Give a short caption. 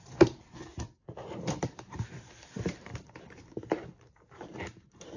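Packing tape being torn and peeled off a cardboard shipping box, with cardboard flaps scraping and plastic packing crinkling, in irregular stretches broken by short pauses.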